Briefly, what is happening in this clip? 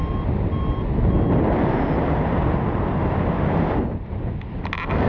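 Wind rushing over the microphone of a paraglider in flight.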